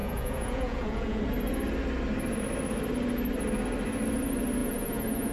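A machine running steadily, a loud, even drone with a low hum.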